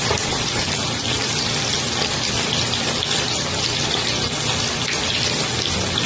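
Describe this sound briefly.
Coated chicken pieces shallow-frying in hot oil in a pan: a steady sizzle with dense crackling.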